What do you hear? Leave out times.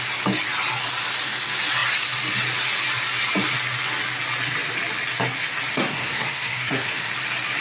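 Chicken and potato pieces in a thick masala sizzling in a nonstick wok while a spatula stirs through them, with scattered clicks and scrapes of the spatula against the pan. A steady low hum runs underneath.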